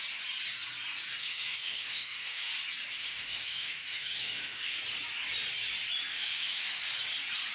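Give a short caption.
A roomful of budgerigars chattering together: a steady, dense twittering made up of many quick clicks and short warbled notes.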